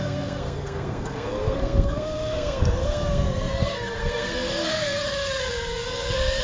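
FPV freestyle quadcopter's brushless motors, run by a Kiss Ultra flight controller and Voltara ESC, whining in flight, the pitch rising and dipping as the throttle changes, with low buffeting underneath.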